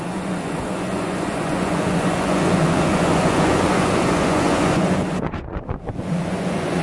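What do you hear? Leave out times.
Steady city street noise with a low, constant hum and wind rushing on the microphone.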